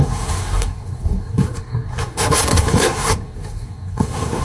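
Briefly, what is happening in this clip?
A knife slitting packing tape on a cardboard shipping box, with the tape torn and peeled away in short irregular bursts.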